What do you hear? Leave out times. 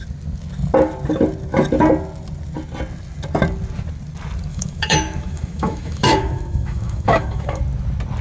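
Metal clinks and knocks of a utensil against a metal cooking pot, irregular and a dozen or more, some ringing briefly, over a steady low rumble.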